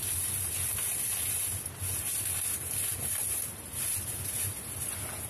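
Plastic bag rustling and crinkling in the hands as a sandwich is unwrapped, with a few light irregular crackles.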